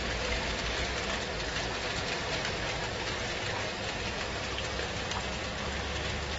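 Hornby 00 gauge model of a Drummond 700 class 0-6-0 tender locomotive running past with a train of goods wagons: a steady, faint rattle of wheels on the track with scattered small clicks.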